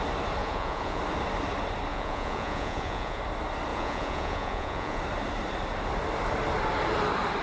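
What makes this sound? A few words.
passenger train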